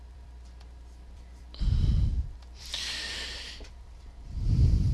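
A person breathing close to the microphone: two breaths that puff low on the mic, with a hissy breath in between, over a faint steady hum.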